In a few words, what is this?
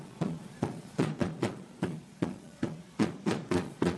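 fireworks and drums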